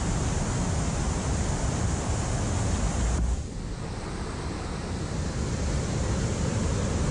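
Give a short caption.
Steady rushing noise of wind buffeting the camera microphone over the river, mixed with moving water from the weir.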